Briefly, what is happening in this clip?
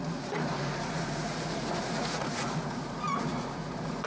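A steady low hum.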